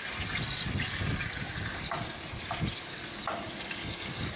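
Rabbit pieces sizzling as they brown in a cast-iron dutch oven, stirred with a utensil that scrapes and knocks against the pot, with a few sharp clicks in the second half.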